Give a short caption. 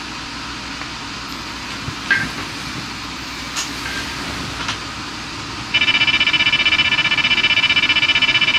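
Smartphone alarm going off: faint short beeps repeating in bursts.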